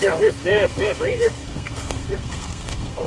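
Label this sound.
human voice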